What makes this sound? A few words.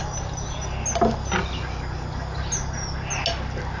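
spoon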